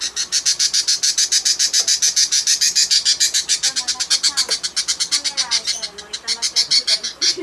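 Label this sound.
budgerigar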